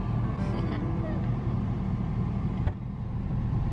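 Car engine idling, heard from inside the cabin as a steady low rumble, with a single sharp thump about three seconds in, a car door shutting.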